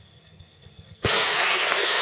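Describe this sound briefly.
Helicopter intercom audio with the mic gate switching.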